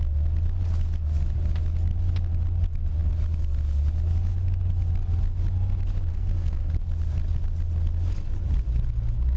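Lada car's engine and tyres droning steadily, heard inside the cabin while driving over snow-covered ice; the engine note shifts about eight and a half seconds in.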